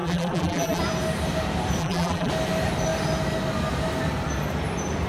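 Steady loud din of an indoor bumper-car rink, with electric bumper cars running over the floor amid general arcade noise and faint high beeps.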